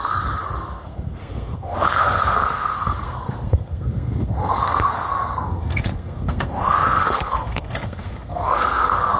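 A person breathing heavily near the microphone, about five long breaths roughly two seconds apart, with a few sharp clicks in the middle.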